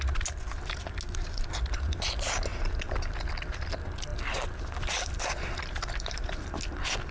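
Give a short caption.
Close-miked eating of sauce-coated chicken: irregular wet bites, smacks and chewing sounds, with a steady low hum beneath.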